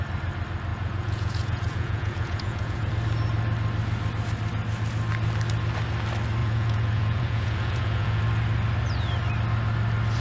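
Large diesel engine running steadily, with a deep, even hum and a fast low throb.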